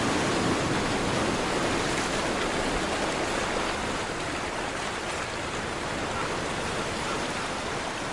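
Steady rushing noise, like surf, that slowly grows quieter.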